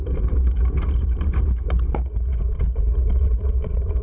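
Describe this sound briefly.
Mountain bike riding fast on a dirt track, heard from a GoPro mounted on the bike: a heavy, steady rumble of wind and vibration on the microphone, a faint tyre hum, and frequent rattling clicks from the bike over bumps.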